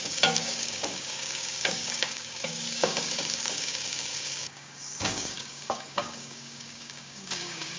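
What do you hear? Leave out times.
Sliced red onions sizzling in oil in a nonstick pan, stirred with a wooden spoon that knocks and scrapes against the pan.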